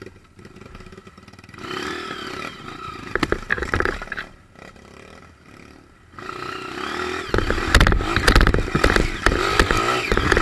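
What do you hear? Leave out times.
Dirt bike working over rock.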